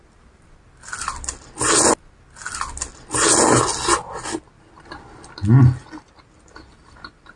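Biting into and chewing fried cilor, skewered starch balls in a fried egg coating, with two loud crunching bites in the first half. About five and a half seconds in there is a short low vocal sound from the eater, the loudest moment.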